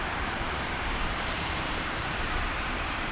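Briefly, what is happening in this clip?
Airbus A350-900 jetliner landing on a wet runway: the whine of its Rolls-Royce Trent XWB engines on short final gives way to steady engine noise and the hiss of tyre spray as it touches down and rolls out.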